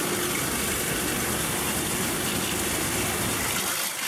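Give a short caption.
A double-headed train climbing a grade with eight cars: an ALCo RSD-8 diesel locomotive and a Baldwin Pacific (4-6-2) steam locomotive working together, with a steady mix of engine and running noise heard from the steam locomotive's cab.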